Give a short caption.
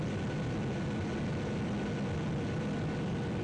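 Cabin noise of a Boeing 737-800 heard from a seat over the wing: the steady rush of airflow and the drone of its CFM56 turbofan engines, loud and unbroken, with a few steady hums beneath it, on descent toward landing.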